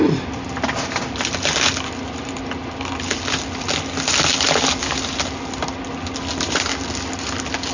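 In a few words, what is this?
mailer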